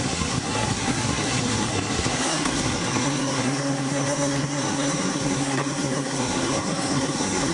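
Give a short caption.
Multirotor camera drone's motors and propellers whirring steadily, several steady tones over the whir.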